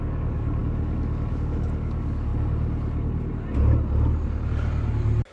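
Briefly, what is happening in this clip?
JCB 3DX backhoe loader's four-cylinder diesel engine running steadily under load while the backhoe arm is worked, heard from the operator's cab.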